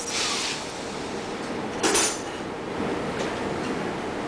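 Oxyhydrogen (HHO) gas from a home-built electrolyser burning at a brass torch nozzle: a steady hiss broken by loud, sharp pops, one about half a second in and another about two seconds in.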